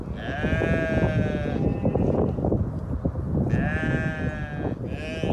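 Sheep bleating, with two long, wavering bleats about a second and three and a half seconds in and a short one near the end, over a steady low rumble.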